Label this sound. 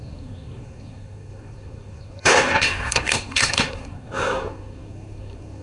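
rifle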